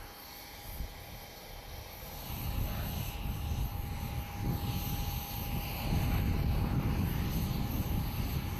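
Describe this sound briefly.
Jet engines of J-20 stealth fighters taxiing.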